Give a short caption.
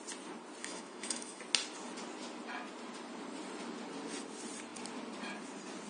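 Pencil scratching short strokes on paper along a steel ruler.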